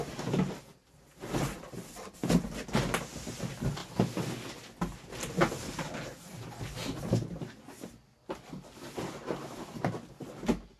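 Large cardboard shipping carton scraping, rubbing and knocking as it is pulled up and off a boxed subwoofer, in a string of irregular scuffs and bumps.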